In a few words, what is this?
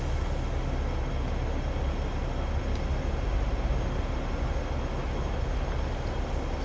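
tram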